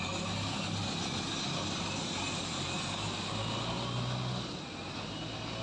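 JCB backhoe loader's diesel engine running as it drives along the road and moves away, growing a little quieter about two-thirds of the way through, with a motorcycle passing near the start.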